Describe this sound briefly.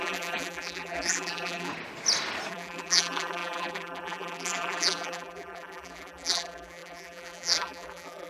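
A moped's small engine passes close and fades into steady street traffic noise.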